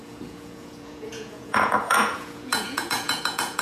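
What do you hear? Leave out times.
A metal spoon clinking against a ceramic bowl while cornstarch is spooned onto sliced beef.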